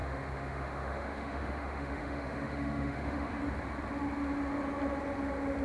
Sloneczne lake, Szczecin, Poland
Sloneczne lake in the night.